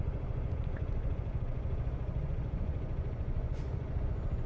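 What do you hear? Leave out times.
Zontes 350E scooter's single-cylinder engine idling steadily at a standstill.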